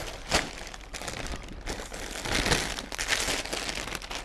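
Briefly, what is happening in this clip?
Clear plastic clothing bag crinkling and rustling as it is handled and the clothes are pulled from it, a continuous run of irregular crinkles.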